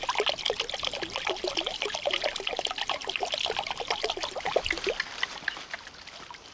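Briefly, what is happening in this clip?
Water pouring and trickling from an inlet pipe into a small pond, splashing on the surface.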